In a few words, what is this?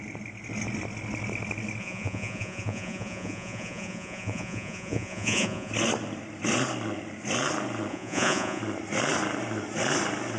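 car engine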